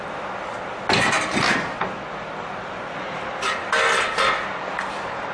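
Knocks and clanks of a steel machine frame being lifted out of a plywood shipping crate: two sharp knocks about a second in, a louder clatter of knocks around three and a half seconds in, then a single click.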